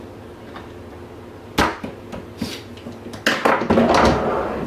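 A sharp click as the front takedown pin of an ICS M4 airsoft rifle is punched out with a small screwdriver. About three and a half seconds in comes a short clatter of clicks and scraping as the screwdriver is set down and the rifle's receiver is handled.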